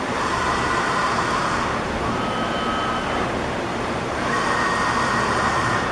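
Horn Metric CNC50MRE2-RBE all-electric CNC tube bender running through a bend cycle. Its electric drives whir in two spells, about half a second in and again about four and a half seconds in, over a steady factory rumble.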